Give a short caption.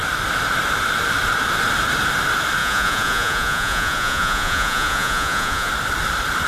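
Small quadcopter drone's motors and propellers humming steadily at a constant pitch, over the rush of surf churning among rocks.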